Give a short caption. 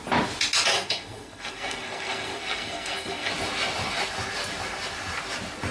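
Wooden panels and fittings of a flat-pack shelving unit being handled and fitted together: scattered knocks and clicks.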